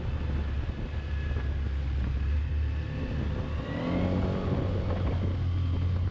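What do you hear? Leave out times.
A Suzuki 15 hp outboard motor running steadily at speed, pushing a 10½-foot rigid inflatable dinghy fitted with a 9-pitch propeller, with a steady low drone.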